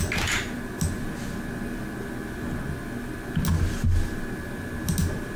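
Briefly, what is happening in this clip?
Computer mouse clicks and keyboard keystrokes, scattered and irregular, with a few soft low thuds among them, from working a spreadsheet: cutting, pasting and opening a sort menu.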